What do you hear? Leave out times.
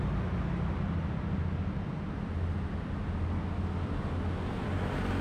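Road traffic on a city street: cars and motorcycles passing, giving a steady rumble of engines and tyres.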